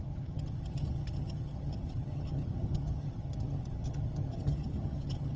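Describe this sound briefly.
Light metallic clicks and clinks, irregular and scattered, as a hex driver and small screws fasten a brushless motor to a carbon-fibre drone arm. A low, steady background hum runs underneath.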